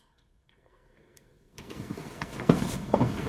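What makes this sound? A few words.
cloth rustling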